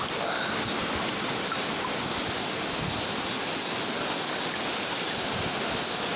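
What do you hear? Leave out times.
Steady rush of flowing creek water, with small splashes as a hand swishes a stone arrowhead in the shallows to rinse it.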